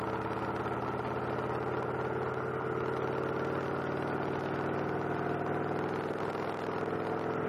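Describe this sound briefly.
Victory Cross Roads motorcycle's V-twin engine running at a steady cruising pace.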